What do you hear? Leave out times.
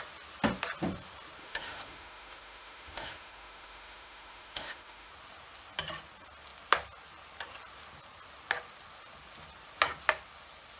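Stir-fry of prawns, chicken, vegetables and noodles sizzling in a frying pan.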